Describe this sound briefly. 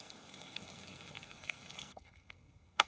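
Orange-handled utensil stirring rehydrated noodles in a metal camp pot.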